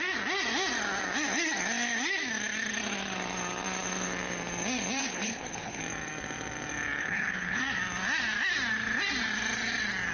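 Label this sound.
nitro RC engine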